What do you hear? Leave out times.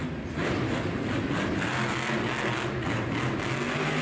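Monster truck's supercharged V8 engine revving hard again and again, its pitch climbing and falling repeatedly as the truck drives and wheelies across the dirt.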